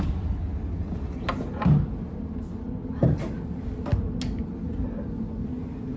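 Cabin door being opened and swung shut: a handful of knocks and latch clicks, the loudest about one and a half seconds in, over a steady low hum.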